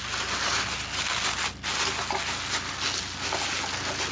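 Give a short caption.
Plastic bubble wrap crinkling and rustling in a steady run of small crackles as wrapped parts are handled and unwrapped.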